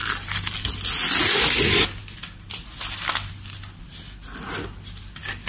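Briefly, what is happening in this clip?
Masking tape being peeled off painted canvas paper, ripping in several pulls.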